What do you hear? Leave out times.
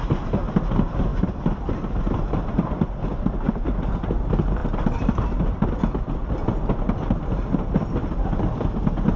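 Durango & Silverton narrow-gauge steam train running along the track, a steady dense rumble and clatter of the locomotive and coaches that does not let up.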